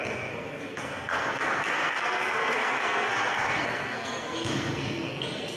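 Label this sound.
buzzer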